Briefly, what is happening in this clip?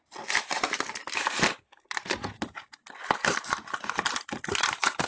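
A Hot Wheels blister-card package being torn open by hand: the cardboard backing card ripping and the plastic blister crinkling, in irregular bursts.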